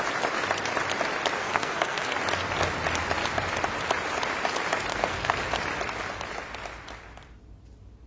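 Concert audience applauding, a dense patter of many hands that dies away about seven seconds in.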